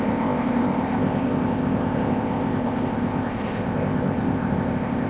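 Steady mechanical hum with a constant low tone and a fainter higher whine, holding the same level throughout.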